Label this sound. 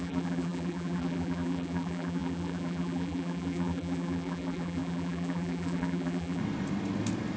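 cat toy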